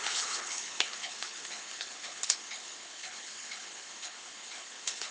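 A few faint, irregular clicks and crinkles from a foil packaging bag being handled.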